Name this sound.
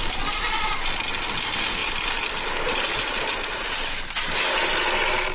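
pouring feed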